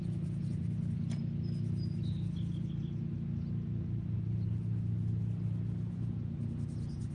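Lawn mower engine running steadily at a distance, a low, even drone, with a few short bird chirps about one and a half seconds in.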